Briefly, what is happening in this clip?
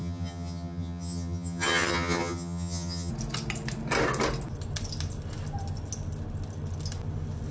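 Asparagus sizzling in oil in a non-stick frying pan, with metal tongs clicking and scraping against the pan as the spears are turned.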